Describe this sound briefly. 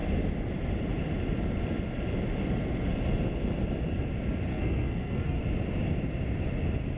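Classic Skoda 1200 saloon driving at a steady speed, heard from a camera on its bonnet: a loud, steady rumble of wind buffeting, engine and road noise, with a faint high whine over it.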